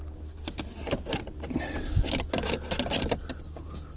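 Plastic centre-console trim panel around the gear lever being handled and pressed into place: scattered clicks, taps and rustles.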